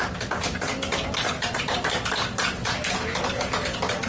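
Sparse, faint applause from a small audience, with individual claps heard separately at several a second.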